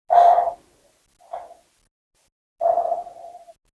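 A toddler breathing in at the mouth of a small glass dropper bottle held to her nose, in three short sniffs or breaths; the last one is the longest.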